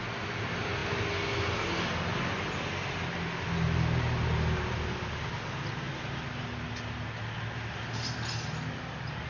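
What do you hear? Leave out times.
Street traffic: motor vehicles passing close by with a steady rumble that swells and fades a few times.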